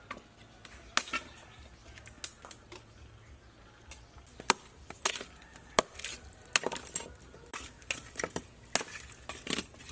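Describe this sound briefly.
Chunks of lump charcoal clinking and knocking against each other as they are stacked by hand in a stove. The sound is a long run of sharp, irregular clicks.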